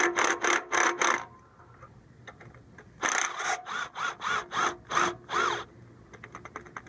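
Cordless power ratchet with a 12 mm swivel socket turning a bolt in short trigger bursts: five quick bursts, a pause, then about eight more. A few faint clicks follow near the end.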